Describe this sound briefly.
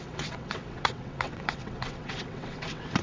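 Footsteps in snow.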